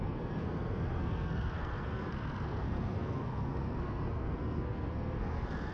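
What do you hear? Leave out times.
Indoor racing go-kart running at race pace, a steady mechanical running noise with short higher tones coming and going.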